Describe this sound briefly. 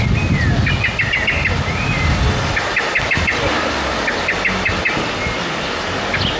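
Small birds singing.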